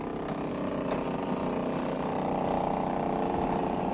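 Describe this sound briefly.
Petrol chainsaw running.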